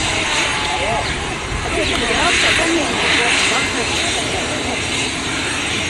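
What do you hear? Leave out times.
Embraer Legacy 500 business jet taxiing on its twin Honeywell HTF7500E turbofans at idle power: a steady jet whine over a broad rumble.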